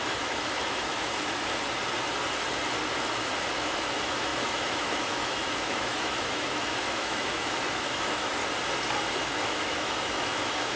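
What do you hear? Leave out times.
A steady mechanical hum with several faint steady tones, like a kitchen fan or motor.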